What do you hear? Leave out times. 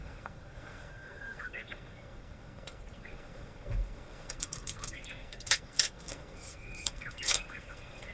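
Small crackles and sharp clicks of a paper juice carton and its plastic straw wrapper being handled, unwrapped and the straw pushed in.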